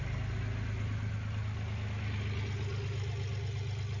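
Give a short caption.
Boat's inboard engine idling steadily, a loud low hum.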